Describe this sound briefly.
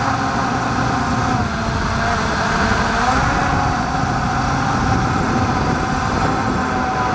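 MJX Bugs 3 quadcopter's brushless motors and propellers whining, picked up by the camera slung beneath it, over a rushing noise. The several tones drift up and down in pitch as it flies and climbs.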